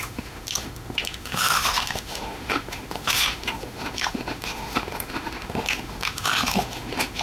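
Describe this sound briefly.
Close-up chewing and biting of extra-crispy fried chicken: a run of irregular crisp crunches and crackles from the breading, with a few louder bites now and then.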